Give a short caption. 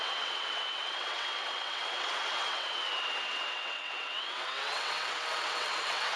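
Bixler RC plane's electric motor and propeller whining steadily as heard from the onboard camera, with wind rushing over the airframe.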